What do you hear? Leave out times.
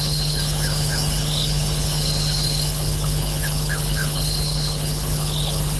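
Steady low electrical hum under a night chorus of insects.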